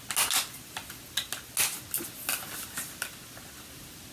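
Small scissors snipping through the cords that tie a doll into its packaging: a handful of short, sharp snips, the loudest a little under two seconds in.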